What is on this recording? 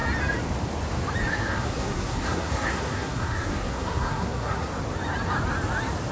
Soundscapes > Nature
Pink footed geese at dusk roosting at Aberlady Bay. End of Storm Amy. Line Audio CM4s, ORTF.
wind, bird-calls, soundscape, nature, geese, field-recording, birds, pink-footed-geese, dusk